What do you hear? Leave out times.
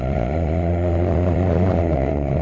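Sport motorcycle engine accelerating, its pitch climbing, under heavy wind noise.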